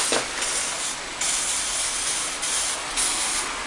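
Knitted oven glove rubbing and brushing close to the microphone: a soft hiss that comes and goes in spells of about a second.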